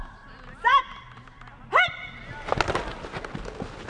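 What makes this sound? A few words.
football players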